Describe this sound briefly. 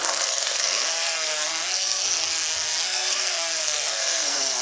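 Two chainsaws cutting through logs at full throttle in a timed competition cut.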